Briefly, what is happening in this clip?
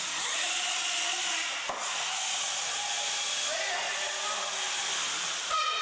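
Radio-controlled monster truck driving and tumbling on a concrete floor, with knocks early on.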